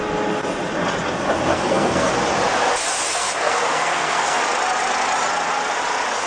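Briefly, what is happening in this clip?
Chemins de fer de Provence diesel railcar running at a standstill.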